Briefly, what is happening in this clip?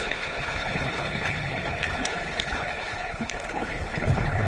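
Underwater sound picked up by a camera on a coral reef.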